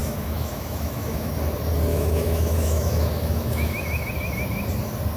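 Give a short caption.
Outdoor ambience: a steady low rumble.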